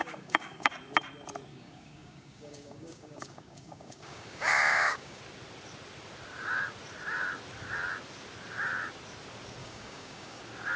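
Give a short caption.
Crows cawing again and again in short runs of two or three calls.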